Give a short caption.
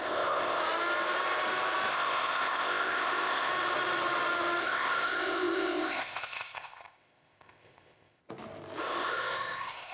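Electric drill boring out the rivets of a small combination padlock.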